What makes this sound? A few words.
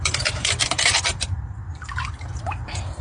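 ice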